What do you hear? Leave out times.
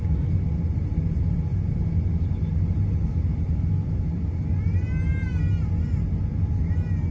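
Jet airliner cabin noise while taxiing.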